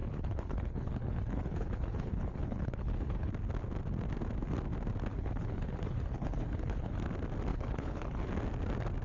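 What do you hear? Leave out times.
Motorcycle cruising steadily at highway speed, heard as a constant low wind rumble buffeting the action camera's microphone, with engine and road noise blended in.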